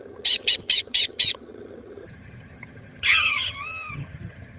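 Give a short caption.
Prairie dogs calling: about six groups of sharp, high yips with sliding, arching pitch, the jump-yip call that goes with the head-thrown-back display.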